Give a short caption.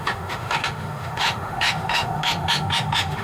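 Hand sanding a wooden box's drilled notch: short back-and-forth rubbing strokes of sandpaper on wood.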